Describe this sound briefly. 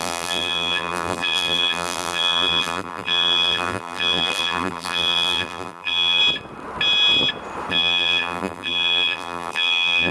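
Automatic level crossing warning alarm.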